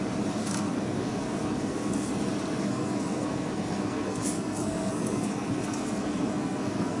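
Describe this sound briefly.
Steady machine hum of kitchen equipment, with a few faint clicks of a knife against a plastic cutting board as mackerel fillets are trimmed.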